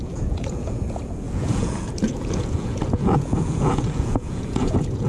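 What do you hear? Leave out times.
Wind rumbling on the microphone over water running from a tap.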